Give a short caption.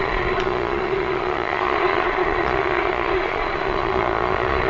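Boeing 747-400 freighter's jet engines running at taxi power: a steady rumble with a constant hum and a thin high whine.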